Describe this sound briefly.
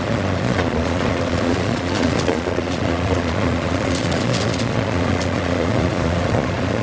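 High-reach demolition excavator's diesel engine running steadily, with scattered cracks and crunches of concrete and rubble breaking as its attachment bites into the building.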